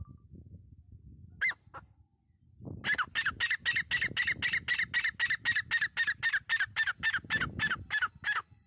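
Grey francolin calling: two single notes, then about a second later a loud rapid run of about two dozen harsh notes, roughly four a second, each falling in pitch, that goes on for about five seconds and stops abruptly.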